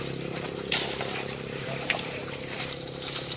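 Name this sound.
boat engine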